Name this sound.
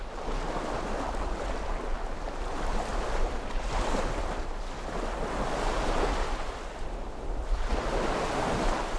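ocean waves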